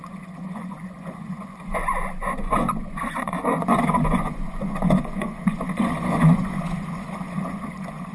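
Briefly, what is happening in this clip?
Water rushing and splashing against the hull of an RS Aero sailing dinghy running downwind.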